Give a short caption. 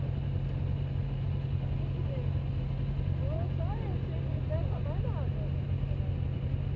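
Motorcycle engine running at a steady idle.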